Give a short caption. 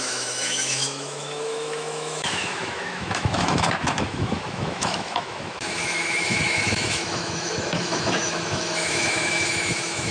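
Table saw running and cutting slots across a bundle of thin wooden strips: a steady motor hum that shifts a little in level as the blade takes each cut.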